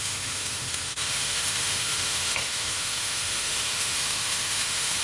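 Mushrooms and chopped vegetables sizzling steadily in hot oil in a non-stick frying pan on medium-high heat, stirred with a wooden spatula. One sharp tap comes about halfway through.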